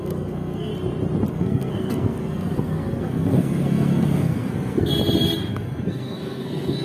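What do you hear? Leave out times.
A vehicle's engine running under way amid road traffic noise.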